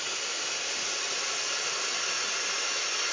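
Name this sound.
compressed air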